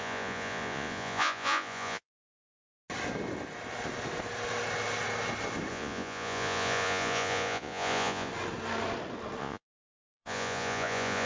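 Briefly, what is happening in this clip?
Horns of railway maintenance-of-way track machines sounding in long, overlapping blasts of several tones.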